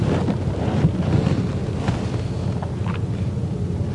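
Low steady room noise with faint scratches and a few light ticks from watercolor brushes working on paper.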